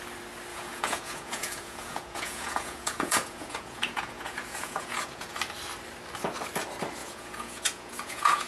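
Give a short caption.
Paper being handled, pressed down and peeled off a tacky cutting mat: scattered clicks and crackles.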